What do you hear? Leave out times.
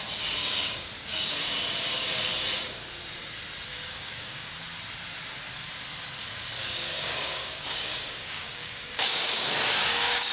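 A high-speed power cutting tool running with a high whine in two spells.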